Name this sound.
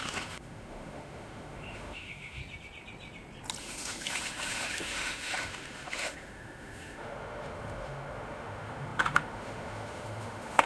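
pouring water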